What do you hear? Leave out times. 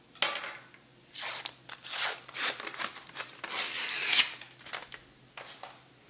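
Pillsbury tube of refrigerated crescent-roll dough being opened: the paper wrapper crinkles and tears in a quick run of rustles.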